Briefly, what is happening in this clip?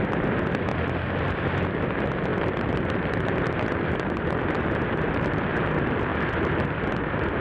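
Yamaha TDM parallel-twin motorcycle engine running at a steady cruise.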